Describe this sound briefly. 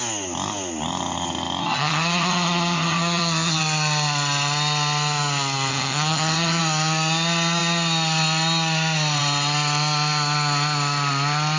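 Two-stroke chainsaw cutting through sonokeling (rosewood) logs at full throttle, its engine note wavering as the chain bites.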